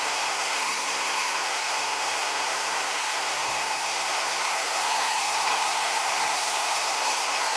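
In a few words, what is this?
hair dryer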